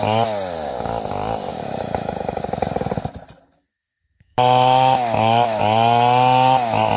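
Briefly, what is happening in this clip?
Chainsaw cutting through large timber.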